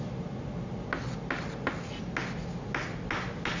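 Chalk striking and scratching on a blackboard as letters are written: a run of short sharp taps, two or three a second, starting about a second in, over a low steady room hum.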